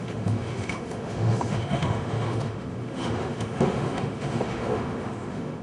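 Chinese box turtles biting and crunching monkey chow biscuits: quiet, irregular clicks and crunches, with one sharper snap about three and a half seconds in.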